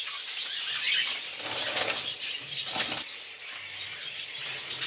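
Budgerigars chirping and chattering, many short calls overlapping, the chatter thinning abruptly about three seconds in.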